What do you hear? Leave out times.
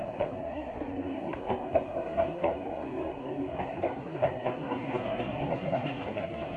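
A Tobu 8000 series electric commuter train pulling out of a station. A whine rises in pitch as it gathers speed.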